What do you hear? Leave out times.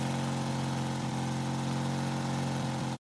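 Turbocharged Briggs & Stratton engine of a John Deere riding mower running.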